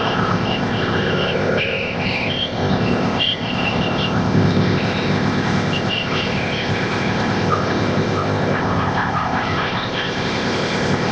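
Busy road traffic, with motorcycles, auto-rickshaws and cars running through a city junction as a steady drone. Horns toot briefly now and then, several near the start and a few more near the end.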